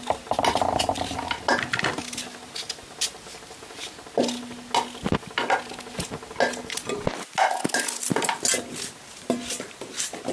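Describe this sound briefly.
Hand peeling and cutting of potatoes with small knives over aluminium bowls: irregular clicks, scrapes and knocks of knife on potato, with pieces dropping into the metal bowls, which clatter and ring briefly.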